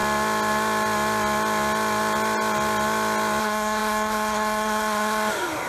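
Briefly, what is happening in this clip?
Echo CS-2511TES top-handle chainsaw's two-stroke engine held steady at full throttle while its high-speed mixture is set.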